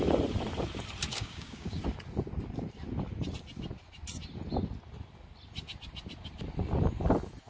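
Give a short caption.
Wind buffeting a phone's microphone held out of a moving car's open window, a gusty rumble that swells and eases, over the car's road noise.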